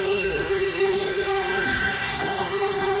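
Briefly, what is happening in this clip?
Router in a router table spinning a round-over bit, a steady hum-like whine, as an end grain cutting board's edge is fed past the bit.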